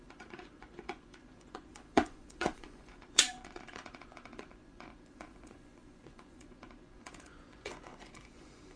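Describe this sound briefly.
Flathead screwdriver prying at the seam of an external hard drive's plastic enclosure: scattered small clicks and scrapes.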